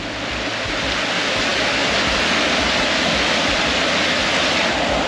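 Swollen, muddy river water rushing and churning over sand and rocks in shallow rapids, with a steady, full rushing noise close to the microphone.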